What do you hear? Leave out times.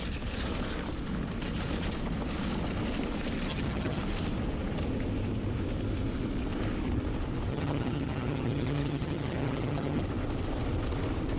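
Wind buffeting the microphone of a camera carried on a mountain bike while riding, a steady low rumble with many short knocks from the ride over rough ground.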